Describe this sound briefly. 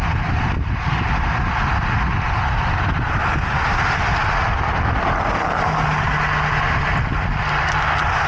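Wind rushing over a bicycle rider's action-camera microphone, over the hiss of tyres and traffic on a busy highway.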